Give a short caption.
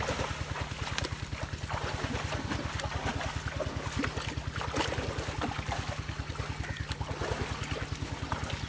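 Water splashing and trickling as water buffalo wade and climb out of a muddy canal, over a steady low drone of an engine running.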